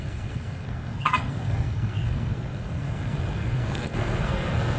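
Steady low rumble of road traffic, with one brief high chirp about a second in.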